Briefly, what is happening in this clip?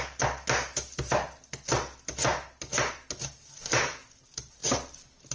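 A cleaver chopping an onion on a wooden cutting board: runs of sharp knocks of blade on board.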